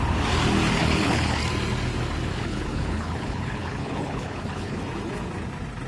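Diesel engine of a Hino Ranger fuel tanker truck running as the truck moves slowly into position. There is a louder rush of noise about half a second in.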